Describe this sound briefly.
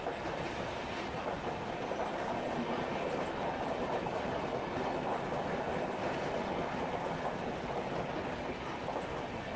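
Indian Railways WDM3D ALCO diesel locomotive passing at speed.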